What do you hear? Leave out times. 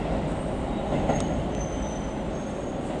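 Keisei 3050-series electric train pulling away from the platform: motor whine rising steadily in pitch as it accelerates, over a rumble of wheels with scattered clicks.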